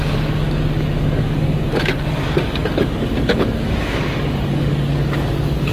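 A steady low hum, with a handful of short sharp clicks and knocks between about two and three and a half seconds in.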